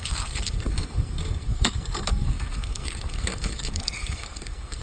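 Wind buffeting the microphone with a steady low rumble, over splashing as a hooked codling thrashes at the surface beside a kayak and is scooped into a landing net and lifted from the sea. Most of the splashing comes in the first couple of seconds.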